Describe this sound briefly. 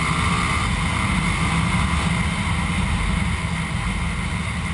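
Motorcycle engine running under way, with wind buffeting on the microphone.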